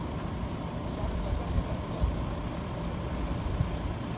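Low, uneven outdoor rumble with no voices.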